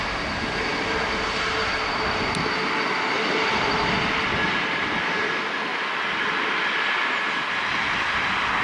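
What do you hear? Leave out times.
Airbus A321neo jet engines as the airliner lands.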